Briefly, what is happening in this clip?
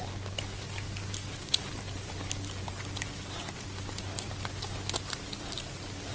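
A dog gnawing a fresh beef bone: irregular small clicks and scrapes of teeth on bone. A low steady hum runs underneath.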